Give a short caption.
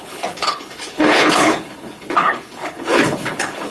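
Someone rummaging, with irregular knocks and clatter of hard objects being picked up, moved and set down.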